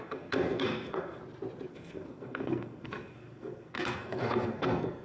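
Sharp clicks and knocks of hard parts of a homemade strap-bending die being fitted together by hand, with light rubbing between. A cluster of clicks comes just after the start and another about four seconds in.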